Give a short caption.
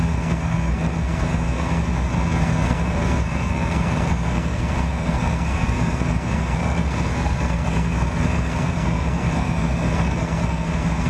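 Small propeller plane's engine running steadily at a constant pitch through the takeoff roll and climb-out.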